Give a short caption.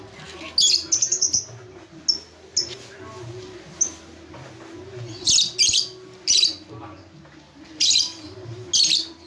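Caged lovebirds giving short, shrill calls: about fifteen sharp cries scattered irregularly, some in quick pairs or triplets, over a faint steady low hum.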